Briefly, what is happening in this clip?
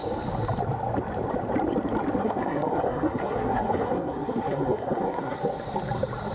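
Scuba diver breathing through a regulator, heard underwater.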